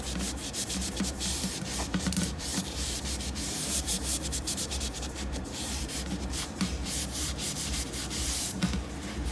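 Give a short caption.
Cloth rag in a gloved hand rubbed quickly back and forth over tile, a continuous scrubbing hiss of uneven strokes, wiping china marker (grease pencil) off the tile.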